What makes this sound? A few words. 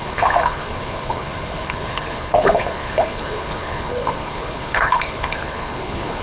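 water splashing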